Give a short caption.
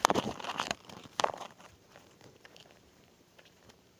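Slime with small beads in it being squeezed and played with by hand close to the microphone.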